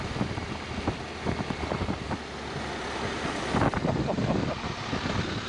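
Motorcycle on the move: wind buffeting the microphone over a low steady engine hum, with irregular crackles and knocks throughout.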